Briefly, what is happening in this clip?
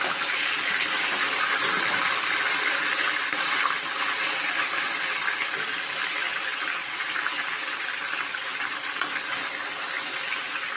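Sliced, marinated liver deep-frying in hot oil.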